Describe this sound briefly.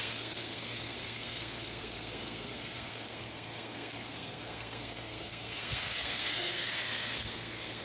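Birria tacos frying on a hot Blackstone flat-top griddle: a steady sizzle.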